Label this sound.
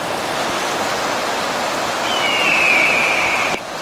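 river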